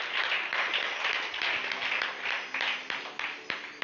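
A man clapping his hands in a steady, even rhythm, about three claps a second.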